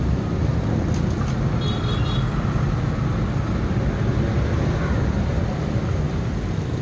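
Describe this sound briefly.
Steady roadside street traffic noise, a low rumble of passing vehicles.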